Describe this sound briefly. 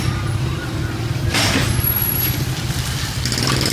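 Street ambience dominated by a motor vehicle engine running with a steady low hum.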